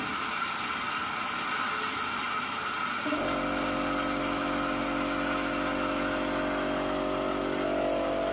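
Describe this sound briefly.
Automatic CNC metal-cutting band saw with its hydraulics running through an automatic cutting cycle.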